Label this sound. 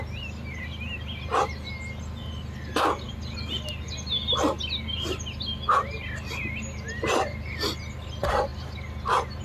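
breathing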